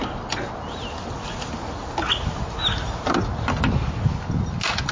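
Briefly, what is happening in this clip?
Plastic air filter housing and intake duct being worked loose by hand and with a screwdriver: scattered clicks and knocks.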